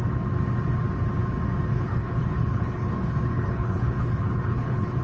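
Steady drone of a Lennox rooftop HVAC unit running with its blower on: an even low hum with a thin steady whine over it.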